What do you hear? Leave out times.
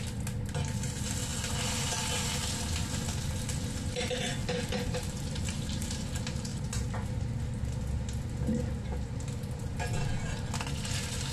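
Minced pork patty sizzling in oil in a stainless steel frying pan, with sharp clinks of a metal spatula against the pan now and then.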